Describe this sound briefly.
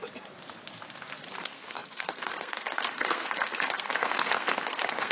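An audience applauding.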